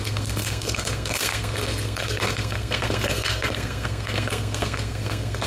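Plastic being handled and crinkled by hand: a run of irregular sharp crackles, the loudest about a second in.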